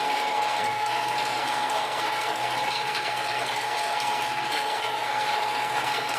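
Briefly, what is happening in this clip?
Horizontal metal-cutting band saw running and cutting down through a metal workpiece clamped in its vise.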